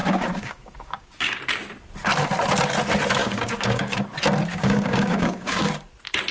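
Chunks of flint clattering and clinking against each other as a hand rummages through a bucket of rocks.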